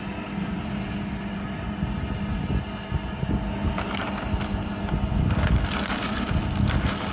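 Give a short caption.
Steady low rumble of a stainless keg boil kettle of wort on the heat.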